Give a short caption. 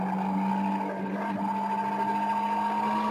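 Sport motorcycle engine heard on board, running steadily under load at speed, its pitch climbing slowly as the bike gathers revs.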